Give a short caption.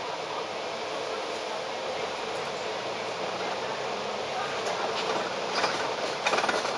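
Cabin noise on board a moving Volvo Olympian double-decker bus: a steady hum of the engine and road.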